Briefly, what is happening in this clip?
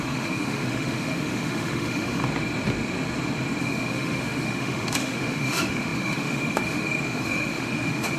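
Metal spatula knocking and scraping in a wok, a scatter of short sharp clinks.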